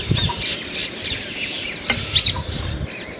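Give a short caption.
Small birds chirping and twittering throughout.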